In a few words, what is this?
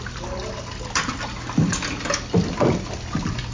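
water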